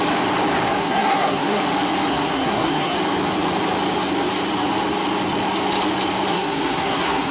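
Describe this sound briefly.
Tractor engine running steadily under load while driving a side-arm flail mower cutting ditch-bank vegetation, with a steady high whine over the engine.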